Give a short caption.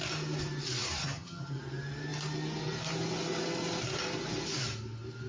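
Stainless-steel centrifugal juicer running with a steady motor hum as produce is pushed down its feed chute, shredding with several short loud grinding bursts.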